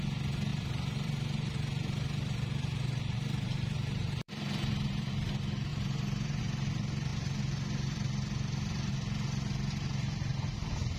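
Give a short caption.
Engine and road noise of a moving vehicle, heard from inside it: a steady low engine drone under a hiss of wind and tyres.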